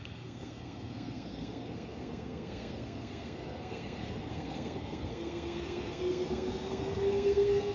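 JR 313 series electric multiple unit pulling away from the platform and accelerating past. Its electric traction motors give a whine that comes in about five and a half seconds in and slowly rises in pitch over the rumble of the wheels, growing louder as the cars go by.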